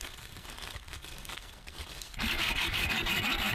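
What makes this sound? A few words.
hand saw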